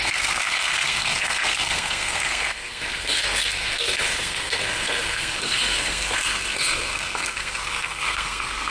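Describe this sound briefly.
Butter, garlic and ginger sizzling in a hot pan while a metal spatula scrapes and stirs, with frequent small clicks of metal on the pan.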